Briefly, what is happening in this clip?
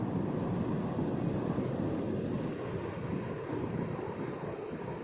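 Floodwater rushing and churning over a submerged road bridge.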